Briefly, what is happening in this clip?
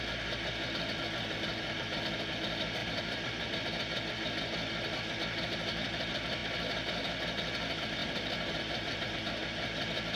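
A 1992 Kawasaki 650 TS jet ski's two-stroke twin engine idles steadily on premix while running on a garden-hose flush attachment out of the water.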